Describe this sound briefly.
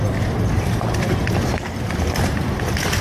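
Scattered sharp clicks and slaps of drill rifles with steel bayonets being handled, spun and caught by a drill team. They sound over a steady low rumble and background voices.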